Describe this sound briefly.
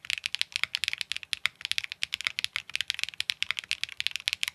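Typing on a Matrix Lab Corsa 6XV 3.0 mechanical keyboard with an aluminium plate, lubed Geonworks Black switches, no foam and GMK keycaps.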